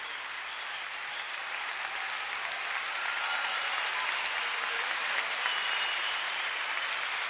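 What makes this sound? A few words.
audience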